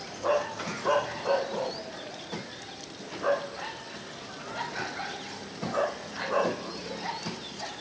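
A dog barking: a handful of short barks at irregular intervals.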